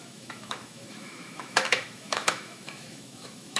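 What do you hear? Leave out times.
Irregular sharp clicks and knocks of hard plastic as a baby's face and hands bump and nudge a plastic push toy on a rug, about ten over the stretch.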